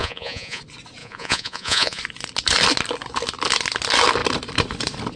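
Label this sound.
card pack wrapper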